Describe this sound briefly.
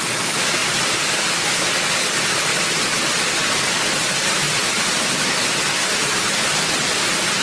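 Steady rushing hiss of flowing water in a pool, even and unbroken.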